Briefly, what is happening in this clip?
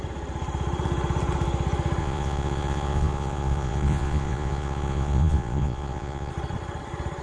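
Outdoor ambience: a steady low rumble.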